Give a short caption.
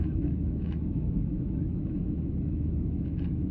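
Steady low drone of a jet airliner in flight heard inside the cabin: engine and airflow noise, even in level throughout, with a few faint short ticks here and there.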